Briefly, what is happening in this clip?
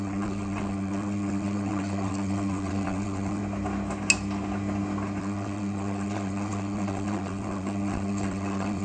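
Midea front-loading washing machine in its wash cycle, the drum tumbling a load of clothes: a steady low motor hum under the irregular swish of the tumbling load.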